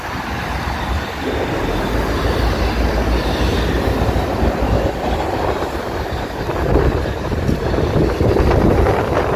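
Train running through a railway yard: a steady rumble that swells louder about a second in.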